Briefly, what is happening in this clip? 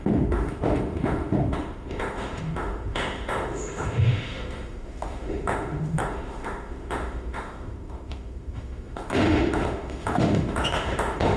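Table tennis ball clicking off the bats and the table in a rally.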